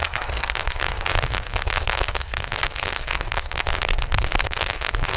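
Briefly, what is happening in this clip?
Steady crackle and hiss made of many fine clicks, with a low hum underneath.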